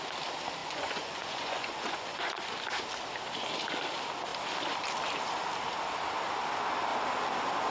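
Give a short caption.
Scattered clicks, knocks and rustles of tree-climbing gear being handled on the trunk: carabiners, rope and a climbing stick against the bark, with boots shifting on the stick.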